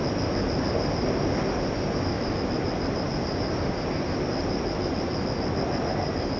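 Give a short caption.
Night ambience: insects trill continuously at a high pitch over a steady low rumble like distant traffic or machinery.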